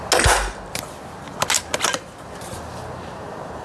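Remington T-Rex pre-charged pneumatic air rifle firing once through its built-in moderator: a single short, sharp report about a third of a second in. About a second later come several light metallic clicks as the bolt is worked to chamber the next pellet.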